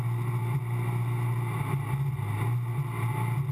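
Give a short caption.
Sea-Doo personal watercraft engine running steadily at speed, a constant drone mixed with the rush of water spray over the hull.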